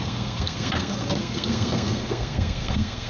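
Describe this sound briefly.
Food being prepared at a street-food stall: scattered clinks and knocks of utensils against cookware over a steady hiss.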